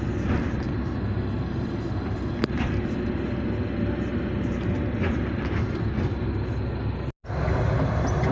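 Excavator's diesel engine running steadily, heard from inside the operator's cab, with one short click about a third of the way through. The sound drops out for an instant near the end and comes back a little louder.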